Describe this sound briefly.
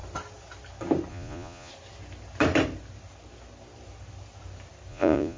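Black plastic spatula scraping and knocking against a frying pan as pieces of rendered pork belly are pushed aside in the fat, in a handful of separate strokes.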